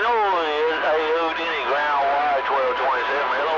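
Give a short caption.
A CB radio receiving distant stations: garbled, overlapping voices over static.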